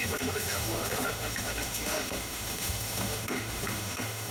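Sliced onions, green chillies, ginger and garlic sizzling in hot coconut oil, stirred with a metal spoon that scrapes and knocks against the metal pot several times at irregular moments.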